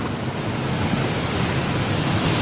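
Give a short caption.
Steady rushing noise with no distinct tones or strokes, slowly growing a little louder.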